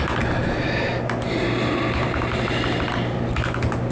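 Computer keyboard being typed on: a quick run of keystrokes at the start and another short run near the end, as terminal commands are entered.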